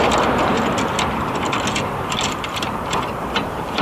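Light, irregular metallic clicks and taps as the mounting hardware of a boltless, tension-held van-door ladder bracket is tightened by hand, with one sharper click about four seconds in.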